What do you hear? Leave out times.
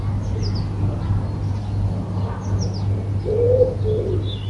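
Garden birds singing.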